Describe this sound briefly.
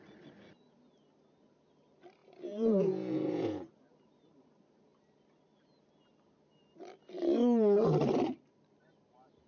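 Male lion roaring.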